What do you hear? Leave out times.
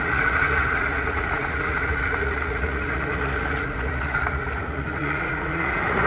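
Snowmobile engine running under the rider, its pitch stepping up and down with the throttle several times, over a steady rushing hiss.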